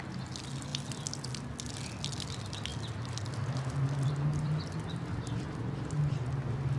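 Wet, irregular squishing and patter of a sudsy wash mitt being scrubbed over a motorcycle's plastic fairing, with a steady low hum underneath.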